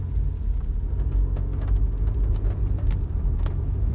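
Car interior noise while driving on a wet road: a steady low rumble of engine and tyres, with a few faint light clicks scattered through it.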